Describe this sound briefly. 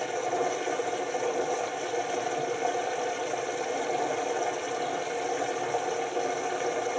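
LG TurboWash 6 Motion front-loading washing machine in its first rinse: the direct-drive motor turns the drum steadily, with wet laundry tumbling inside.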